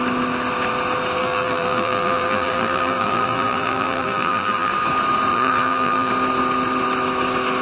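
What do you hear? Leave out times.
Diesel train's engine and drive under way.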